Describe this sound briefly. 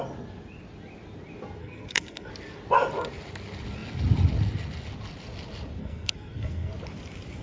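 A dog barking.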